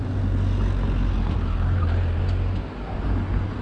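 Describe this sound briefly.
Street traffic, with cars passing close by, under a low wind rumble on the microphone.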